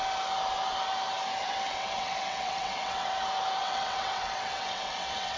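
Handheld Conair hair dryer running steadily: the rush of blown air with a constant whine from its motor and fan throughout.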